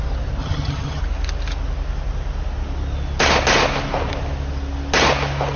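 Three pistol shots, two in quick succession about three seconds in and a third about a second and a half later, each with a short ringing tail, over a steady low hum.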